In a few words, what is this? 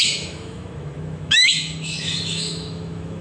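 lovebird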